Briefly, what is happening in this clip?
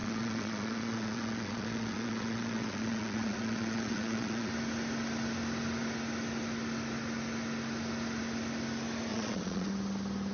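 Robinson R44 helicopter in flight, heard from inside the cockpit: the steady drone of its six-cylinder Lycoming piston engine, rotors and transmission, with a constant hum-tone.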